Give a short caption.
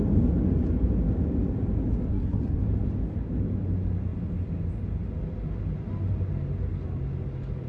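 Cabin noise of a Southwest Airlines Boeing 737 rolling down the runway after touchdown.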